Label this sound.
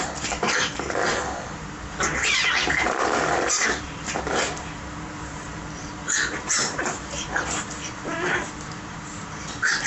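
dog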